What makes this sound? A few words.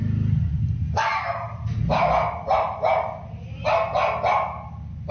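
dog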